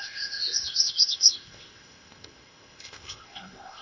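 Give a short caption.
Wild birds chirping and singing.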